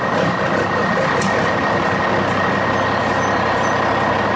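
Truck engine running steadily, an even rumbling noise with a faint steady high tone over it.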